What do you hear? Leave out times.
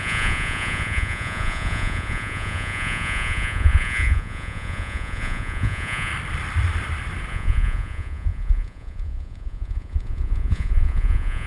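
Hiss of sliding downhill over snow, with wind gusting on the microphone as low buffeting rumbles.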